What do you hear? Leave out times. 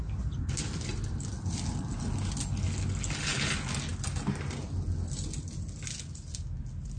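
Metal chain jewelry jingling and clinking as it is handled and set down on a wooden tabletop, in scattered small clicks and rattles.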